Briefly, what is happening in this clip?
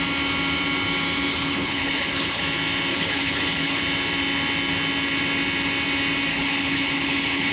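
Bridgeport Torq-Cut CNC mill's DC servo drive moving the table along the Y axis during homing.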